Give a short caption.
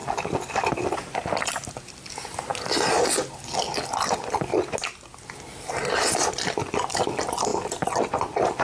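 Close-miked chewing of grilled octopus skewer pieces with sauce.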